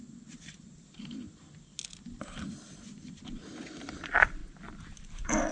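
Crimping pliers working a ring terminal onto a wire: soft handling and rustling, with sharp crunching clicks of the crimp about four and a half seconds in and again near the end.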